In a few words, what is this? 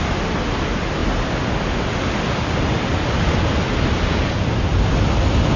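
wind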